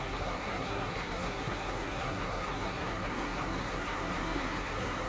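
Heavy diesel engine of a Renault crane truck idling steadily. It cuts off abruptly near the end.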